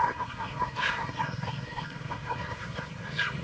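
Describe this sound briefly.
Domestic chickens clucking, short scattered calls from several birds, with a few sharp clicks and a low steady hum underneath.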